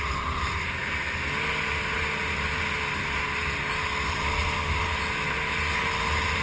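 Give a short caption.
Racing outboard motor of a stock hydroplane running at racing speed, heard from on board with water rushing under the hull.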